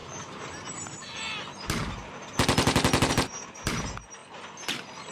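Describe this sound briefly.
Re-enactment battle gunfire: scattered blank rifle shots throughout.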